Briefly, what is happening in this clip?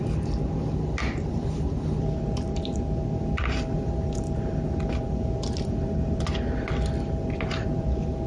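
Kitchen food-preparation sounds: scattered light clicks and taps of utensils and ingredients being handled.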